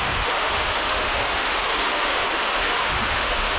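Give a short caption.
Steady rushing of a shallow river current running over a riffle, with a low rumble of wind on the microphone that comes and goes.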